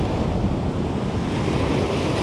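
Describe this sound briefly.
Ocean swell surging and washing over a rock ledge, with wind buffeting the microphone.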